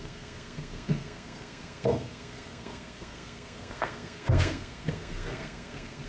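A few light knocks and taps from objects being handled on a tabletop, the loudest a little under four and a half seconds in, over a quiet room.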